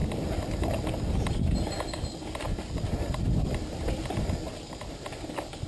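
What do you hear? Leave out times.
Mountain bike ridden over a rough dirt singletrack: tyres on packed dirt with a low rumble, and frequent clicks, knocks and rattles as the bike jolts over bumps, a few heavier jolts among them.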